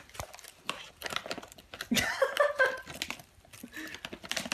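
A puppy nosing and biting at a crinkly plastic treat bag and paper, giving a run of uneven crinkles, rustles and clicks. A brief voice sound comes about halfway through.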